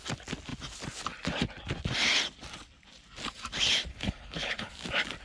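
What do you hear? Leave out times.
A dog moving close to the camera.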